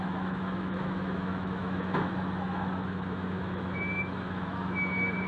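Steady low hum of kitchen machinery with a constant drone, a single sharp slap about two seconds in, and a few short high clinks toward the end.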